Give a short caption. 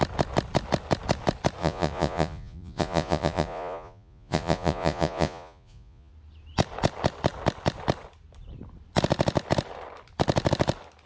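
Paintball marker firing rapid strings of shots, several bursts separated by short pauses.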